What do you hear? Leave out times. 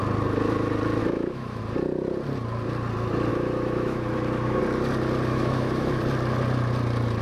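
Husqvarna 701 Enduro's single-cylinder four-stroke engine running under way on a gravel road, the engine note rising and falling with the throttle and dropping briefly a few times.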